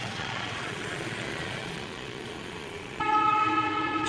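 Horn of a Scania coach sounding one long, steady chord of several notes, starting about three seconds in, over street traffic noise.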